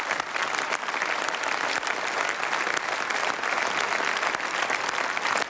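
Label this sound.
applause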